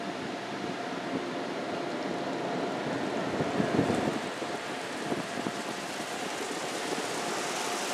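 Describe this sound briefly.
Car wash air dryer blowers running, heard from inside the car.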